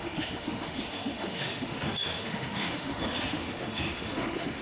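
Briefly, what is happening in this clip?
Fully automatic airline cutlery packing machine running.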